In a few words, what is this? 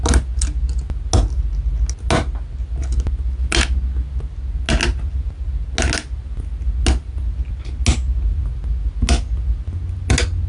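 repair tools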